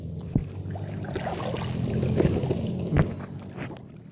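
Small hand-paddled boat moving on creek water, with a low sloshing and a few sharp knocks: the loudest right at the start, another about half a second in, and one about three seconds in. The sound fades out near the end.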